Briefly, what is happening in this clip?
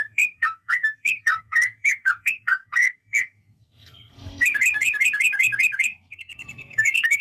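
Yellow-vented bulbul (trucuk) singing in long runs of rapid chattering notes.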